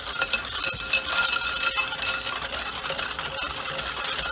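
Wire whisk beating eggs and sugar in a glass mixing bowl: its wires click and scrape against the glass continuously, with one sharper clink just under a second in.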